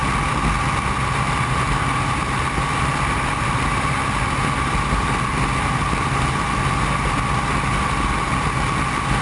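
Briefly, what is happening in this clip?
Open-cockpit biplane's engine and propeller running steadily in cruise flight, a constant drone with a sustained tone, mixed with wind rushing past the open cockpit.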